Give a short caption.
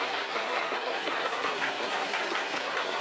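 Fairground ride running: a loud, steady clattering rumble, dense with small clicks, as the cars roll over the wooden plank track.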